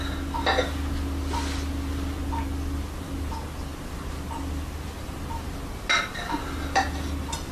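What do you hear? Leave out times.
A large kitchen knife clinking against a ceramic plate a few times as a cake is sliced, in sharp short clinks.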